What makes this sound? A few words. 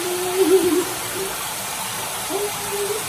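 monkey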